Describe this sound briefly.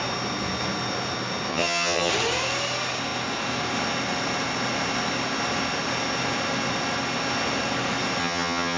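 Waterjet cutting machine running: a steady hissing noise with a constant hum.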